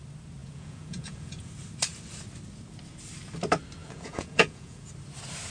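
Handling noises inside an ice-fishing shanty: a few sharp clicks and knocks, the loudest near two-thirds of the way through, and a couple of soft rustles over a low steady hum.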